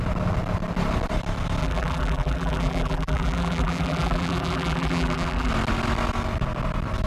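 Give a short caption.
Motorcycle engine heard on board while riding.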